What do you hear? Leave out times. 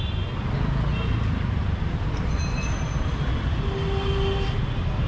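Busy street traffic.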